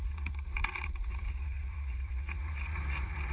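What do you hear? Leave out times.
ATV engine running steadily as the quad drives along a rough dirt trail, heard from a camera mounted on the machine itself, with scattered knocks and rattles from the bumps.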